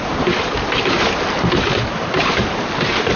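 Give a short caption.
Rushing river water and wind buffeting the microphone aboard a canoe running whitewater, with irregular knocks and splashes from the boat.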